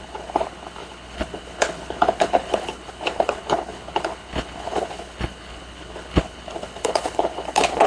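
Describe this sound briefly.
Clear plastic blister packaging being handled and pried at to open it, crinkling and crackling in irregular bursts.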